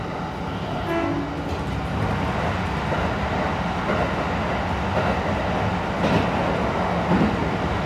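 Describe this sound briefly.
Running sound inside a Kintetsu 1620 series electric train car (motor car Mo 1624) under way.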